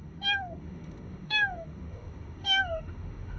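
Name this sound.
kitten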